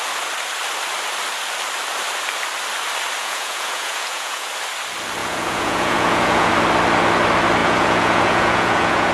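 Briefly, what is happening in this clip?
Steady rushing-water noise.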